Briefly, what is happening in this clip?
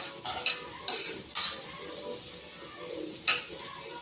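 A metal spoon scraping and knocking against a nonstick wok while stir-frying diced food, in quick irregular clusters of clicks, over a steady sizzle.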